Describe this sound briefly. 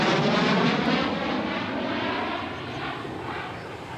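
Thunderbirds F-16 Fighting Falcon jet flying low overhead. The jet noise comes in abruptly and loud, with a sweeping, phasing whoosh as it passes.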